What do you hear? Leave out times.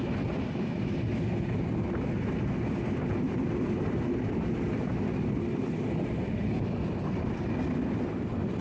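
Passenger train running at speed, heard from an open coach window.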